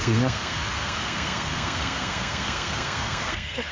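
A man's voice says two words, then a steady hiss of outdoor background noise with no distinct events.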